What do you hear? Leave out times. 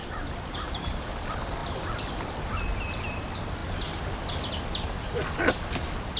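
Small birds chirping in short, repeated calls over a steady outdoor hiss.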